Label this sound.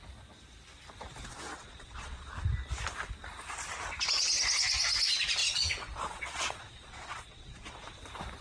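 bird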